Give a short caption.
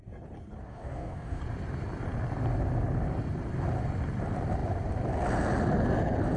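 Wind rushing and buffeting over the camera microphone in flight under a tandem paraglider.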